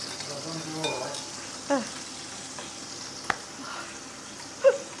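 Oil sizzling steadily under frying tofu in a pan, with a utensil stirring in a glass jug on the hob early on. A few short sounds falling in pitch cut in, the loudest near the end, and there is one sharp click midway.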